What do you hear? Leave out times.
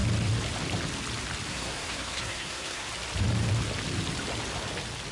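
Steady rain hissing.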